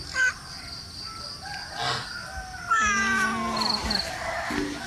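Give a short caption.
A cat meowing repeatedly, several drawn-out calls that fall in pitch between shorter ones.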